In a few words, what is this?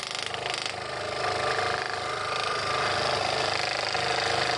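scroll saw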